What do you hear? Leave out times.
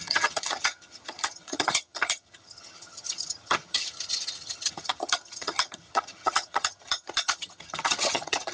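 Roofing felt (tar paper) rustling and crinkling as it is handled, smoothed and pressed into place over a plywood shower floor, with many short, sharp clicks and clacks throughout.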